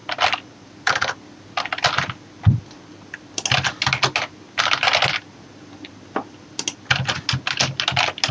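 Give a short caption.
Typing on a computer keyboard in about a dozen short bursts, each a word or two long, with brief pauses between them.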